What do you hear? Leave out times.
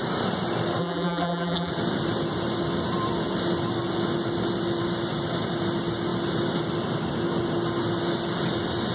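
Automatic car wash heard from inside the car: water spray hissing against the windshield and body over a steady machine hum. The spray swells and fades several times.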